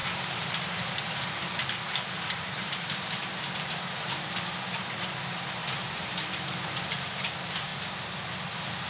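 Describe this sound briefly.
John Deere 4066R compact tractor's diesel engine running steadily under load while it drives a 72-inch Rhino rear rototiller through soil: a constant engine hum under a dense, even churning noise, with scattered faint ticks.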